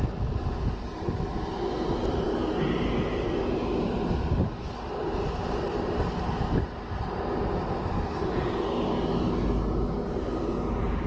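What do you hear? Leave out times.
A steady low engine drone with a held hum running under it.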